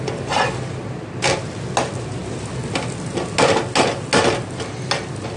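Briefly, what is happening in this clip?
Chapati frying in a little oil on a tawa, sizzling steadily, while a flat metal spatula presses and scrapes it against the pan in irregular taps and scrapes.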